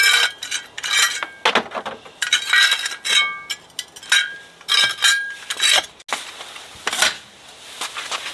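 Fastway One Step metal wheel chock clinking and rattling as its handle is worked to spread it between tandem trailer tires and lock it in place, a run of sharp metallic clicks, some with a brief ring, with one sharp clank about seven seconds in.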